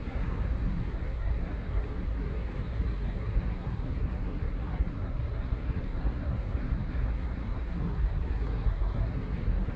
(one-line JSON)
{"title": "中山區聚盛里, Taipei City - Environmental sounds", "date": "2014-02-28 19:04:00", "description": "The park at night, Traffic Sound, Environmental sounds\nPlease turn up the volume a little\nBinaural recordings, Sony PCM D100 + Soundman OKM II", "latitude": "25.06", "longitude": "121.52", "timezone": "Asia/Taipei"}